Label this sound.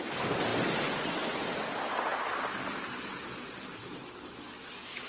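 water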